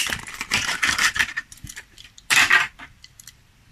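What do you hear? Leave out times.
Plastic blister of a Hot Wheels card being cracked open by hand.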